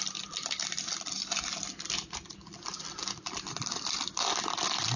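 Wrapper of a small trading-card pack handled and torn open by fingers: a run of small, irregular crinkles and ticks, denser and louder about four seconds in.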